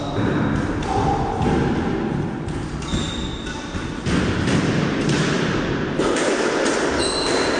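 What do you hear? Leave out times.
Squash rally: the ball struck by rackets and smacking off the walls and floor in an irregular series of sharp knocks, echoing in the enclosed court. Short high squeaks of sneakers on the wooden floor come between the hits.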